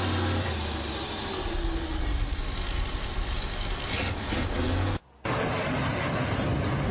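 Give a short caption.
Diesel engine of a six-wheeled trial truck working hard as it climbs a steep mud bank.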